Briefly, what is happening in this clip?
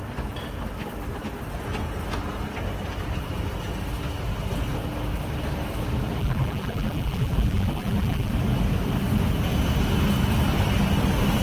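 7¼-inch gauge miniature diesel-outline shunting locomotive running along the track, its drive hum and wheel rumble on the rails.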